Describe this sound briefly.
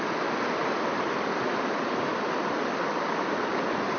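Steady rush of creek water running over riffles and small rapids.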